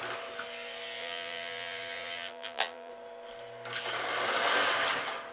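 Power to a prewar Lionel 265E Commodore Vanderbilt toy locomotive is switched on and off, with a low transformer hum coming and going and a couple of clicks, as the power is cycled to step the locomotive's reversing unit. About three seconds in, the locomotive's electric motor whirs for about a second and a half as the train moves along the track.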